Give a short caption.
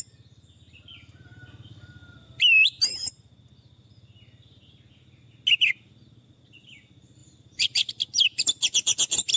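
Orange-headed thrush singing.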